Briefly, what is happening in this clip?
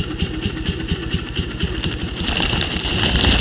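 Dirt bike engine idling with an even, fast pulse.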